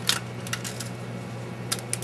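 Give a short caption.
Printed plastic spring and its support material being handled and snapped off a 3D printer's build plate.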